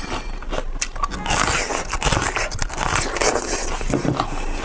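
Crunchy biting and chewing of a raw bitter melon: a dense, irregular run of crisp crackles.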